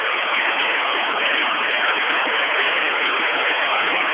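Steady hiss of radio static on an open air-to-ground voice channel, cut off sharply above the upper speech range.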